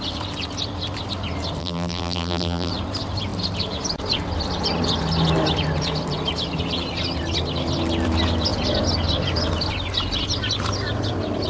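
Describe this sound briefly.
Small birds chirping busily in the background, with a steady low rumble underneath.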